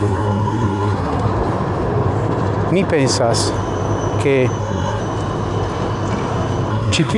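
A few short spoken syllables from a voice, separated by pauses, over a steady low background rumble with a faint hum.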